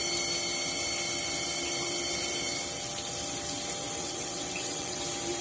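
Jones & Shipman cylindrical grinder grinding a steel shaft under flood coolant: a steady machine hum with coolant splashing over the work.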